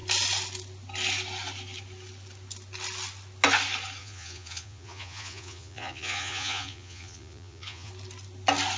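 Plastic spatula scooping dry, crisp puffed rice out of a nonstick pan onto a ceramic plate: short bursts of rustling and scraping, with two sharper knocks, about three and a half seconds in and near the end.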